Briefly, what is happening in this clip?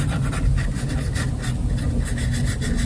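Fine paintbrush stroking and dabbing paint onto a canvas panel.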